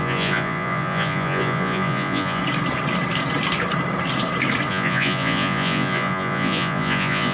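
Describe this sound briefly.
Kitchen sink tap running while hands are washed and rubbed under the stream.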